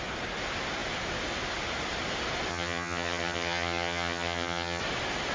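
Steady rushing hiss of background noise under a covered market hall, even and unchanging, with no distinct events.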